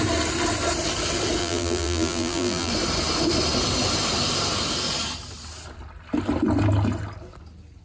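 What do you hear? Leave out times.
Two flushes of 1960s American Standard Afwall wall-hung toilets through chrome flushometer valves, both very aggressive.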